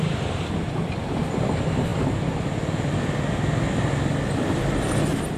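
Diesel engines of a two-car KiHa 47 railcar set running as the train moves along the track: a steady low drone with rail noise.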